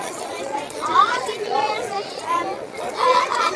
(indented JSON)
{
  "title": "Gent, België - Scouts playing",
  "date": "2019-02-16 16:20:00",
  "description": "Boy scouts playing on the wide main square of the town, a local market and Peruvian people selling rubbish.",
  "latitude": "51.06",
  "longitude": "3.73",
  "altitude": "9",
  "timezone": "Europe/Brussels"
}